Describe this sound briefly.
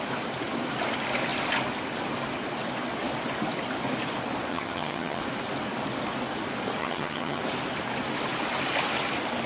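Steady rush of flowing water, with a few light splashes of dip nets scooping trout fingerlings.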